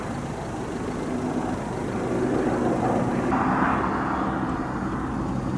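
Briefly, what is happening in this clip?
Firefighting helicopter in flight.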